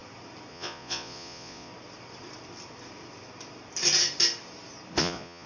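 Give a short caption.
Scattered small handling noises as masking tape is pressed and rubbed down on a painted motorcycle gas tank: a few rustles, clicks and light knocks.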